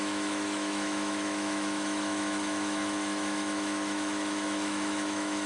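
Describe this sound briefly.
Drill press converted to a mill, running steadily with a constant hum while its indexable carbide-insert end mill cuts a hardened steel lathe tool holder.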